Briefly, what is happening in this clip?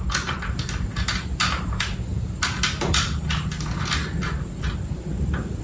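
Small clicks and taps of a plastic headlight and its metal bracket being fitted to an e-bike's front fork with a screw.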